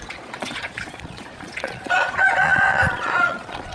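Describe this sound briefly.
Ducklings peeping in quick, high chirps while they swim in a shallow bowl of water.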